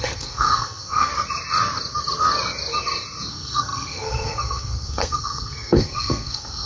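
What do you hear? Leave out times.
Crows cawing again and again over a steady chirring of crickets, with a few sharp clicks of utensils against clay pots and bowls.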